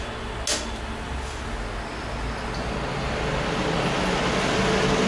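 Mondial A-08 electric fan heater switching on: a sharp click about half a second in, then the fan motor spinning up and blowing air, a whooshing rush with a low hum that grows louder and settles into a steady run.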